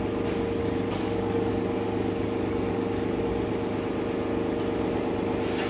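Steady mechanical hum holding a few constant tones, with a few faint footfalls on a concrete floor.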